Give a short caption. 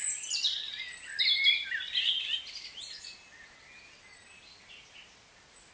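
Wild birds singing and chirping in a busy, overlapping chorus of short sliding notes.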